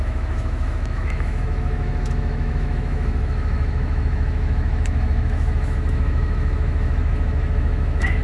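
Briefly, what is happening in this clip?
Caterpillar 534's diesel engine running steadily, heard from the operator's cab.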